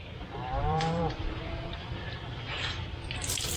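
Soaked work gloves being wrung out by hand: water splattering and dripping onto concrete in a few short faint bursts near the end.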